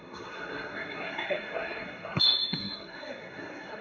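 A referee's whistle, one short, sharp blast a little past halfway through, signalling the wrestlers to start, over the chatter of voices in a gym.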